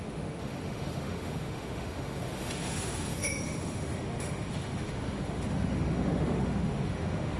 Wollankstraße, Soldiner Kiez, Wedding, Berlin, Deutschland - Wollankstraße 96, Berlin - Street traffic, in front of a bread shop
Wollankstraße 96, Berlin - Street traffic, in front of a bread shop. Wollankstraße is a street with heavy traffic.
[I used Hi-MD-recorder Sony MZ-NH900 with external microphone Beyerdynamic MCE 82]
Wollankstraße 96, Berlin - Straßenverkehr, vor einem Backshop. Die Wollankstraße ist eine stark befahrene Straße.
[Aufgenommen mit Hi-MD-recorder Sony MZ-NH900 und externem Mikrophon Beyerdynamic MCE 82]
Berlin, Germany, 14 October 2012